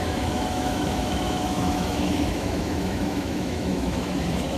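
Passenger train coaches rolling past close by: a steady rumble of wheels on rail, with a faint steady whine over it.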